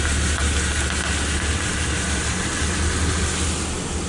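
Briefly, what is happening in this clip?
Tempering of onion, curry leaves and mustard seeds sizzling and crackling in hot coconut oil in a small steel pan.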